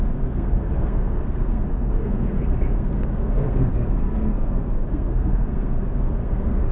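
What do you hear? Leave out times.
Steady road noise inside a moving vehicle's cabin: engine and tyres running on a tar road at an even pace.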